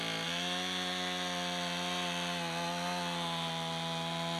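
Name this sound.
small engine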